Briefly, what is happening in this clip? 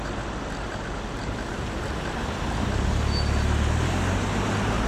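Road traffic: cars driving past over a level crossing.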